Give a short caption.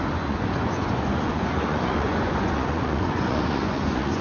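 Steady low rumble of urban traffic noise.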